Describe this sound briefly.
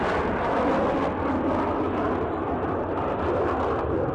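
Aermacchi MB-339 jet trainers' Rolls-Royce Viper turbojets in a loud, continuous roar as the aircraft fly past, their sound sweeping and phasing as they pass.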